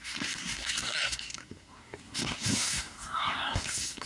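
A sheet of white paper being folded and creased by hand: rustling and crinkling with a string of sharp crackles and taps, the loudest crackle close to two and a half seconds in.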